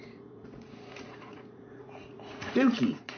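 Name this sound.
toy drawing board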